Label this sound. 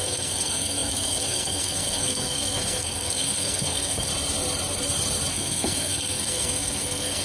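mallet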